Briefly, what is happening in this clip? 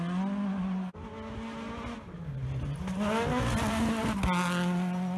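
Rally car engines revving hard on dirt stage sections, one car after another. The engine note climbs and drops again and again with the gear changes.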